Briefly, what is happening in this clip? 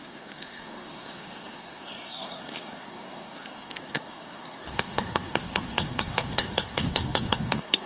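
A folding knife cutting into a green linden stick.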